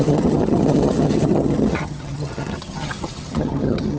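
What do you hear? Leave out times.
Wind buffeting the microphone on a boat under way at sea.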